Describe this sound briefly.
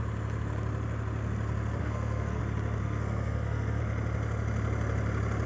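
Diesel farm tractor engine running steadily with a low drone, pulling through a waterlogged, muddy paddy field.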